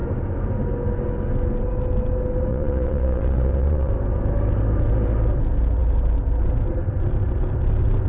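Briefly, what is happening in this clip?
Vehicle driving along, its engine and road noise a steady low rumble.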